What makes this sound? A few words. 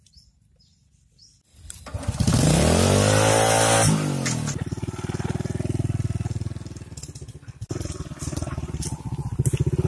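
motorcycle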